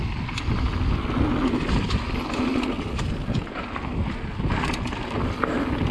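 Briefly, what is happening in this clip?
Mountain bike riding down a dirt forest singletrack: a steady rush of wind over the microphone with tyre noise on dirt, and frequent rattles and knocks from the bike over bumps.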